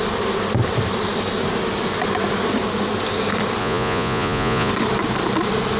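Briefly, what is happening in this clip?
Honeybees buzzing around an open hive, a steady hum, broken by a few sharp plastic clicks and a light knock as the plastic mite-wash jars and the alcohol bottle are handled and set down.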